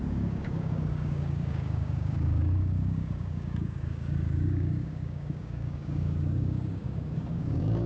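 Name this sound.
car engine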